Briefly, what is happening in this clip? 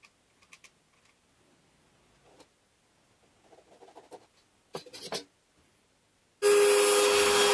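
An old electric jigsaw mounted under a homemade scroll-saw table, running and sawing plywood, with a steady motor whine over the cutting noise.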